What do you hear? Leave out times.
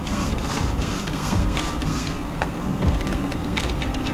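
Cloth rag wiping along N scale model railroad rails, giving irregular light clicks and scrapes as it rubs over the track and rough plaster scenery.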